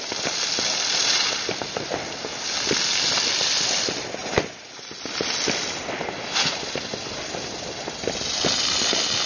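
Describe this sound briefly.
Ground spinner firework hissing as it throws off sparks, the hiss swelling and fading in several waves.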